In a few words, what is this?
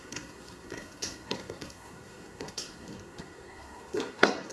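fan parts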